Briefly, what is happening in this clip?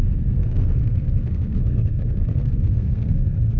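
Airliner's jet engines at takeoff power heard from inside the cabin during the takeoff roll: a loud, steady, low rumble.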